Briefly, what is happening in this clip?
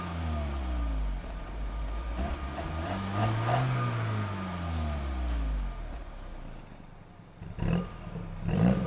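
Exhaust of a BMW 1.6-litre, 136 hp turbocharged four-cylinder petrol engine, revved while the car stands still. First, with the aftermarket vacuum exhaust flap closed, the revs rise and fall slowly.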